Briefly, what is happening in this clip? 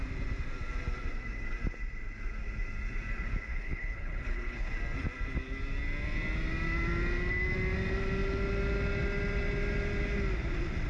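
Rotax kart engine running hard on track.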